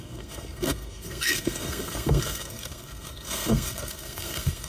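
Plastic trash bag rustling and crinkling as gloved hands grab and pull at it, with a few dull knocks; the loudest knock comes about two seconds in.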